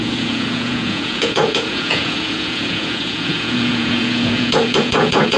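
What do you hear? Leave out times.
Butter melting and sizzling in a stainless-steel wok as a metal ladle stirs it, the ladle scraping and clinking against the wok.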